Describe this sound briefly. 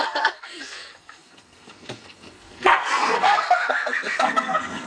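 Several people laughing.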